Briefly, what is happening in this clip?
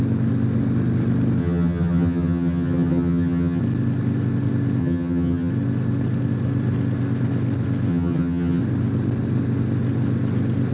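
Harley-Davidson Tri-Glide trike's V-twin engine running steadily at highway cruising speed, a constant low drone with road and wind hiss above it.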